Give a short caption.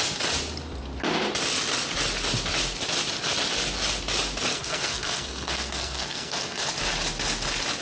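Tint brush stroking lightener onto a strand of hair laid on aluminium foil.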